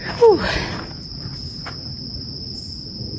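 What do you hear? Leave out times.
A steady, high-pitched insect trill over a faint low background rumble.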